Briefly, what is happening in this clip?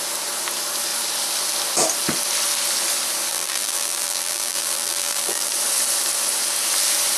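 Diced zucchini with chorizo, onion and jalapeños frying in a stainless steel skillet: a steady sizzle, with a silicone spatula stirring through the pan.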